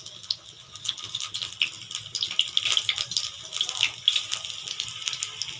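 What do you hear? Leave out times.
Jackfruit kofta balls deep-frying in hot oil in a kadai.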